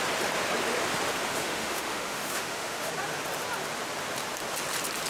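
Rushing creek water, a steady even hiss, with a few short clicks near the end.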